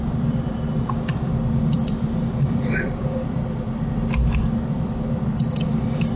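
Sparse clicks of a computer mouse and keyboard, about ten scattered single clicks, over a steady low hum.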